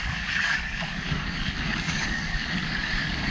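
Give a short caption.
Water rushing along the hull of an Investigator 563 trailer yacht under sail, with wind noise on the microphone.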